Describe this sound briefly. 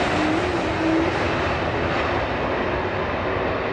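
Airbus A319 jet airliner's engines running steadily on final approach and touchdown.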